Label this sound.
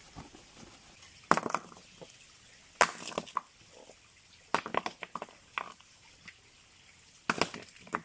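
stones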